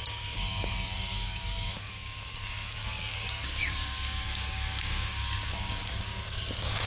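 Vadai batter frying in hot oil in an iron kadai, a faint sizzle with a few small clicks that turns into a louder, steady sizzle near the end.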